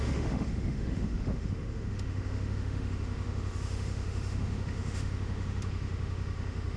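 Yamaha Ténéré 700's parallel-twin engine running at low, steady revs, settling to an even rumble about half a second in.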